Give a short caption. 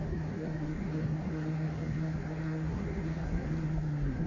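Onboard sound of a 1984 Opel Ascona C's 2.0-litre C20NE eight-valve four-cylinder engine driven hard on a race track. The revs hold high and steady.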